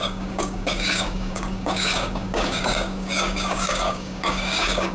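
A spoon stirring dry flour mix in a stainless steel mixing bowl, scraping and clinking against the bowl's sides about twice a second, over a steady low hum.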